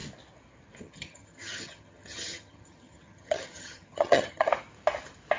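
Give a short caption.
A spoon scraping and knocking against a stainless steel mixing bowl as rice is scooped up.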